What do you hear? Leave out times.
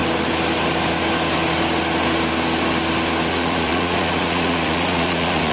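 Steady drone of a small aircraft's engine and propeller with rushing air noise, heard from inside the cabin. The pitch and level hold constant throughout, as in level cruising flight.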